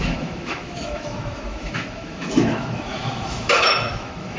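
Scattered knocks and clanks from work on a precast concrete lintel held in a steel lifting jack, over a low steady rumble. The loudest is a sharp clank a little before the end.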